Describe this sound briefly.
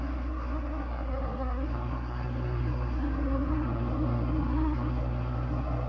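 Vehicle engine running steadily, a low rumble with an even hum whose pitch wavers only slightly.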